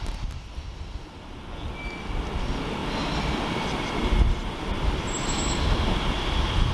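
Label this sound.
train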